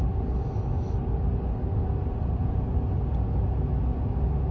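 Steady engine and road rumble heard from inside the cabin of a moving vehicle.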